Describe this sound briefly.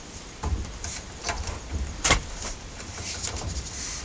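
Scattered metallic clicks and clacks of a long-handled socket wrench and socket being worked on a large nut that was heated with a torch to soften its red thread-locker.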